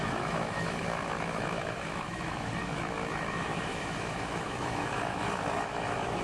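Mi-17-type twin-turbine helicopter running loud and steady as it climbs away at low height, the rotor noise carrying a thin steady high whine.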